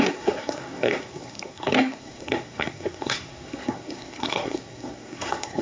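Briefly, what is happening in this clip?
A person biting and chewing chunks of edible clay close to a lapel microphone: sharp, irregular crunches as pieces snap off, with chewing between.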